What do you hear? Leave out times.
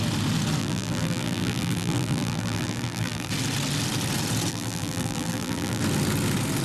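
Multi-engine modified pulling tractor running at low revs as it rolls slowly, a loud, rough, steady engine sound.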